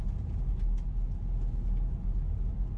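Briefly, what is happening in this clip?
A car driving along a road: a steady low rumble of engine and tyre noise.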